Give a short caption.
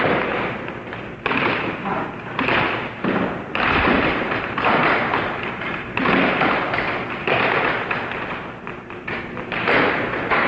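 Air hockey rally: mallets striking the puck and the puck knocking off the table's rails, a run of sharp hits at irregular spacing.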